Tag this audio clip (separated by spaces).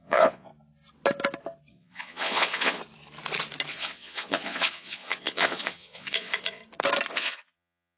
impact wood stone pile hit floor